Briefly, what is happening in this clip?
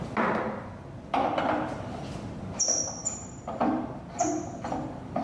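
Handling noise from the parts of a Dick SM-111 knife-sharpening machine, as a tool holder is taken off and an aluminium clamp with a dressing rod is fitted to the grinder: three dull knocks.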